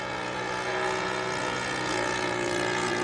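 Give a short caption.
Seagull Models Bücker Jungmeister radio-controlled biplane in flight, its motor and propeller running steadily as a droning note with many overtones.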